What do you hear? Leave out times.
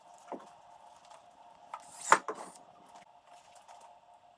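Hands and a tool working at a pickup's plastic rear bumper around the license plate.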